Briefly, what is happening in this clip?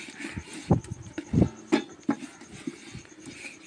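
A run of irregular dull knocks and thumps, uneven in spacing.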